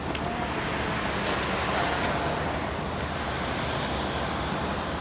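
Highway traffic passing close by, heavy trucks among it: a steady run of engine and tyre noise that swells as a vehicle goes past, loudest about two seconds in.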